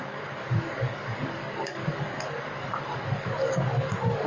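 Close-miked chewing of roti and taro root curry: irregular soft low thuds with a few small clicks, over a steady hiss.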